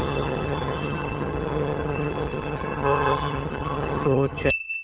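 Busy street traffic noise with short vehicle horn toots about three seconds in and again near the end; the street noise cuts off abruptly and a single high ding rings and fades.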